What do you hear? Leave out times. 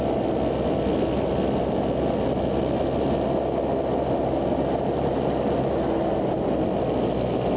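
Paramotor engine and propeller running steadily in flight, heard from the pilot's harness.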